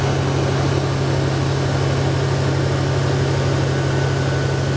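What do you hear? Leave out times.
Ultralight plane's piston engine running steadily, heard from inside the cockpit with airflow noise.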